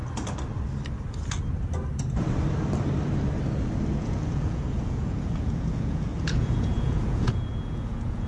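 Fuel pump handled by hand: sharp clicks and clacks as a card goes into the reader and the nozzle is lifted, a few more knocks later, with a brief faint beep near the end. Underneath, a steady low rumble of road traffic.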